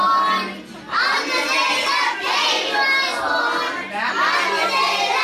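A classroom full of young children's voices at once, high-pitched and overlapping, chattering and calling out.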